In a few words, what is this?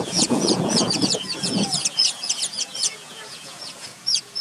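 chick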